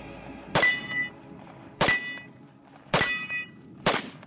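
AR-15 match carbine in .223 firing four rapid shots about a second apart at steel plate targets. The first three are each followed by the high ringing clang of a hit steel plate; the last has no ring.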